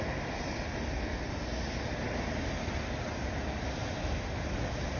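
Steady wind on the microphone: a constant rushing noise, strongest at the low end, with no distinct events.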